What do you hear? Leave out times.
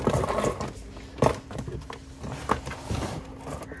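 Scattered clicks, scrapes and rustling of hands working wiring and plastic trim under a car dashboard.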